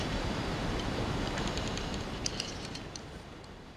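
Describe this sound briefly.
Fingers handling a small die-cast toy truck close to the microphone.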